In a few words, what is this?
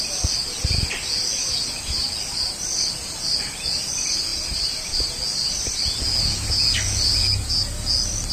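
insects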